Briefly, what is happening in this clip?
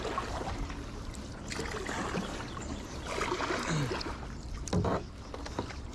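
Kayak paddling: the paddle dipping and pulling through water.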